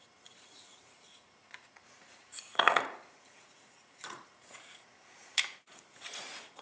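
Handling noise from wood and small tools: a loud clatter about two and a half seconds in, then a few lighter clicks and a short rubbing swish.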